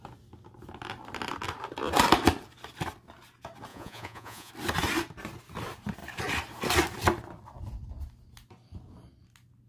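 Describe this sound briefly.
Cardboard blaster box of 2020 Panini Mosaic football cards being torn open and its foil wrapper packs taken out, with tearing and crinkling coming in a string of separate bouts.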